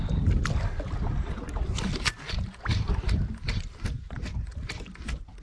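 Water sloshing against a drifting boat's hull and wind buffeting the microphone, with irregular clicks and knocks.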